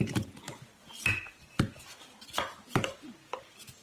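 Wooden rolling pin rolling out biscuit dough on a granite countertop, with several sharp knocks as it strikes the stone.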